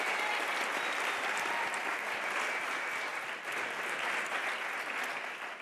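Audience applauding: steady clapping from many hands that dies away near the end.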